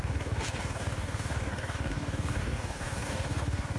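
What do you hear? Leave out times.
A small engine running steadily at a low, even pitch, with a few light knocks and clicks over it.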